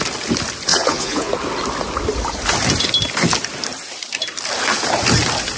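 Wild rice being knocked in a canoe: wooden knocker sticks swish and tap through the dry rice stalks as they are bent over the hull, making a run of irregular rustles and light clicks.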